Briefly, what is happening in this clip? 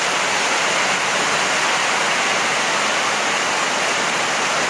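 Heavy tropical rain pouring down steadily, a dense even hiss of water with no letup.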